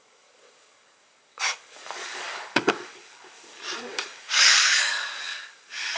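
Silent for about two seconds, then a woman's breathy, unvoiced laughter in several puffs of breath, with a couple of short clicks near the middle.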